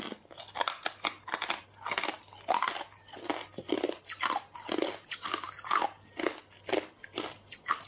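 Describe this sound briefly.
Crushed clear ice being bitten and chewed.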